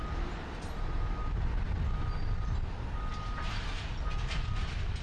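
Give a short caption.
Demolition excavator and truck at work.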